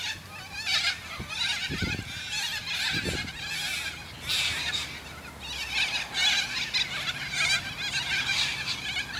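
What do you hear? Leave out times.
A large flock of corellas screeching, many harsh calls overlapping into a constant din.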